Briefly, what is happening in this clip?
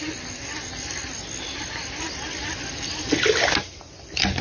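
Baitcasting reel during a cast.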